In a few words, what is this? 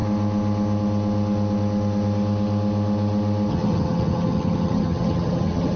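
turboprop aircraft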